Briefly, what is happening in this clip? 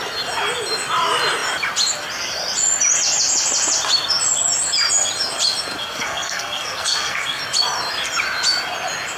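European robins and other small woodland birds singing, with overlapping phrases of high, rapid trills and lower repeated whistled notes.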